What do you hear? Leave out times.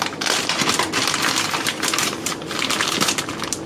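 A clear plastic bag crinkling and rustling in irregular crackles as it is handled and opened.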